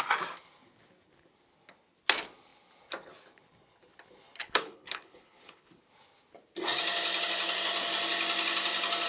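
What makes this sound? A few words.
pipe threading machine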